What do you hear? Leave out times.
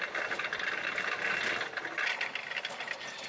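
Running noise of a Chiba Urban Monorail 0 Series suspended train, sped up fivefold into a high-pitched hiss and squeal. It fades steadily.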